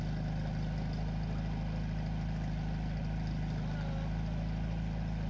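Portable fire-pump engine running steadily, an even, unchanging hum.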